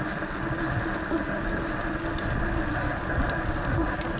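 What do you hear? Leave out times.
Steady rush of wind on the camera's microphone and road-bike tyres on wet tarmac while coasting downhill, with a few light clicks now and then.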